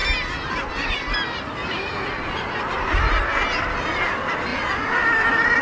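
Seabird colony chorus: many birds calling at once, their calls overlapping without a break. A short low rumble comes about three seconds in.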